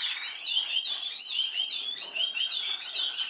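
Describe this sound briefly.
Canary singing: a continuous stream of rapid, high, repeated chirping notes.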